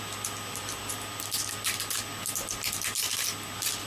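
Plastic security seal on a hot sauce bottle being picked at and peeled off by fingers: a run of small sharp clicks and crackles, sparse at first and thickest in the second half.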